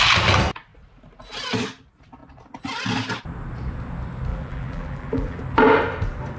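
Hand work on pine boards at a workbench: wood rubbing and scraping in three short bursts, then a sharp wooden knock about five and a half seconds in.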